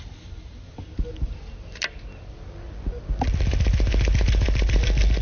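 Baitcasting reel cranked fast, a rapid run of clicks over handling rumble that starts about three seconds in. A single sharp click comes a little after one and a half seconds in.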